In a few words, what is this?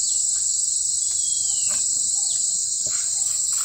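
insects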